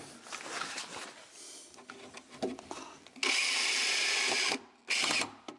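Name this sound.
drill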